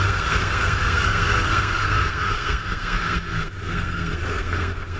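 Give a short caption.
A 270cc kart engine running hard at racing speed. Its pitch drops and climbs again several times as the kart slows for bends and accelerates out, over a steady high whine.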